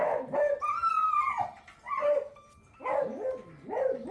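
Beagles barking in short, sharp calls, with one long falling howl about a second in and a quick string of barks near the end.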